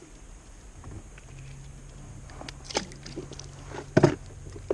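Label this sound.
boat gear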